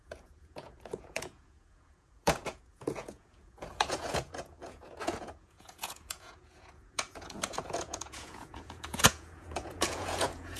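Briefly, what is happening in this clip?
Thin clear plastic blister packaging crinkling and crackling, with sharp clicks, as small plastic toy pieces are pried out of it by hand. The crackling comes in irregular bursts with quieter pauses between.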